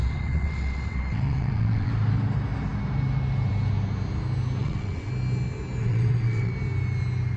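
Remote-controlled model airplane flying overhead: a thin, high-pitched whine that holds a steady pitch and shifts slightly up and down, over a steady low rumble.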